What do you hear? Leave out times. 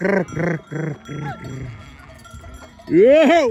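Flock of sheep on the move, bleating over the steady ringing of their bells.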